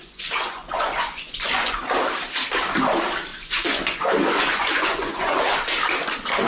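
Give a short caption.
Water sloshing and splashing in irregular stretches.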